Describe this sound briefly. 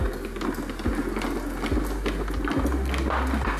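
Cat exercise wheel turning under a walking cat.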